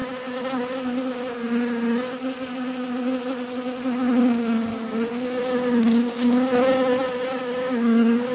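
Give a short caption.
Bee buzzing.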